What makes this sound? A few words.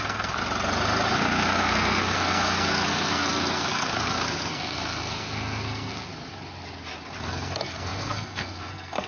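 tractor engine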